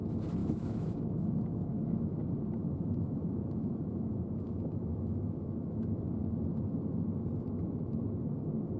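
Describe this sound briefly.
Steady low rumble of a car's engine and tyres on the road, heard from inside the cabin while driving.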